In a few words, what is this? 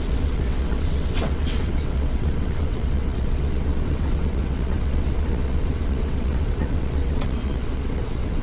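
bus engine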